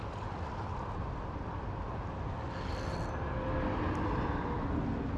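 Steady rushing of a fast-flowing river current, a continuous noisy wash.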